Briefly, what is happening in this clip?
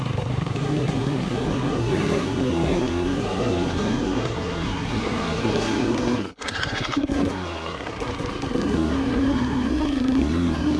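Beta XTrainer 300 two-stroke single-cylinder dirt bike engine being ridden off-road, its pitch rising and falling constantly as the throttle is worked.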